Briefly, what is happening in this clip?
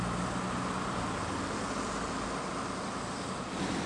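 Road traffic noise: motor vehicle engines humming and passing.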